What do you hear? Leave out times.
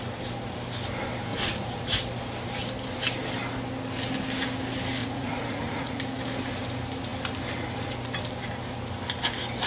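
Chef's knife cutting the rib bones off a raw prime rib roast: soft slicing and scraping along the bones, with scattered clicks and taps of the blade against a wooden cutting board.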